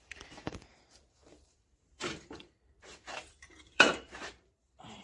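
Household objects being shifted and knocked about by hand: an irregular run of clattering knocks and scrapes, the loudest a sharp knock about four seconds in.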